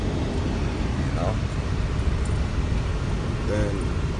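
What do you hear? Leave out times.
Steady low rumble of a car's engine and tyres heard from inside the cabin while driving, with faint indistinct voices.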